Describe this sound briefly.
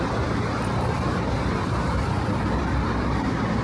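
Road traffic: cars passing steadily.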